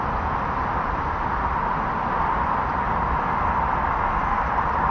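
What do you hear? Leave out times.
Steady outdoor background noise: a constant even hiss with a low rumble underneath.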